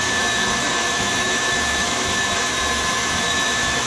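Stand mixer running steadily at speed, its wire whisk whipping eggs toward soft peaks: an even motor whir with a thin steady whine.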